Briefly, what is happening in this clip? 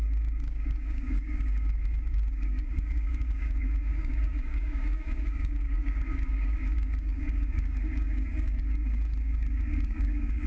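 Steady rumble of wind on the microphone and water rushing along the hull of a catamaran under sail.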